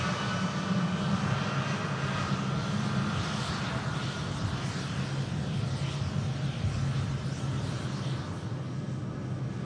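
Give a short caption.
The four Pratt & Whitney F117 turbofans of a Boeing C-17 Globemaster III at taxi power: a steady jet whine with several high tones over a low rumble.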